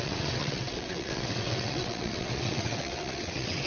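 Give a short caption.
Freight train of tank cars and covered hoppers rolling past close by. The wheels clack over the rail joints in a steady, repeating rhythm over a continuous rumble.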